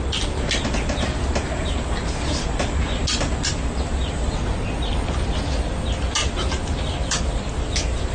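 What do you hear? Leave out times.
Scattered light clicks and clinks of tableware while eating, a dozen or so at irregular intervals, over a steady low rumble.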